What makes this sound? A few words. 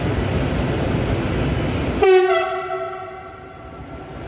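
train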